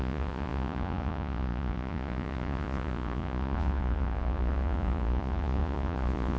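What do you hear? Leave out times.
City road traffic passing close by.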